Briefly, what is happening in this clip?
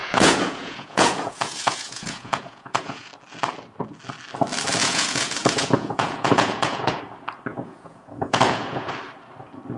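Fireworks going off: a string of sharp bangs from aerial rockets and firecrackers.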